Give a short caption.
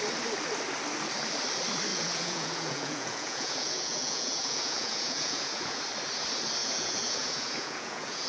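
Steady, even rush of flowing water.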